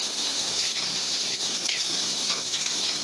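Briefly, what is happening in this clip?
Heavy rain pouring steadily, a loud even hiss.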